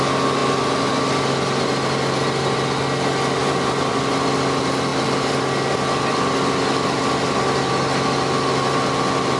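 Robinson R44 helicopter heard from inside the cabin as it climbs after takeoff: the steady drone of its six-cylinder Lycoming piston engine and rotor, an even hum that holds the same pitch throughout.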